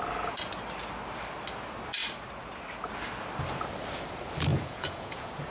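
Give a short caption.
Metal parts of a Series 1 Land Rover front swivel assembly (the chrome swivel ball and its oil-seal retainer ring) being handled on a workbench.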